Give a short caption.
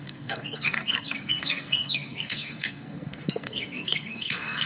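Small birds chirping and singing over and over.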